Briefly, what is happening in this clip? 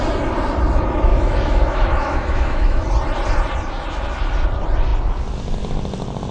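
Small turbine jet engine of a radio-controlled F-16 model flying overhead, a steady jet noise whose tone sweeps up and down as it passes.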